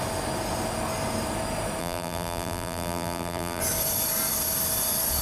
Mews Rd, Fremantle WA, Australia - Little Creatures Brewery - External Tank Sounds
Strange noises from what sounds like gas pumping into what appears to be beer brewing tanks.
16 November 2017